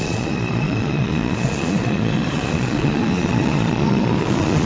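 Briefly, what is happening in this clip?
Bombardier R142 subway train pulling out of an underground station and accelerating into the tunnel: wheels rumbling and clicking over the rail joints while the electric traction motors whine, rising in pitch as it gathers speed.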